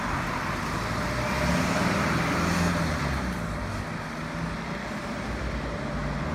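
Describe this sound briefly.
Iveco fire engine's diesel engine pulling away and accelerating, its pitch rising and falling through gear changes.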